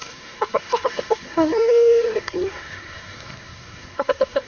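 Chicken clucking: a run of about six quick clucks, then one longer drawn-out call about two seconds in, then another fast run of clucks near the end.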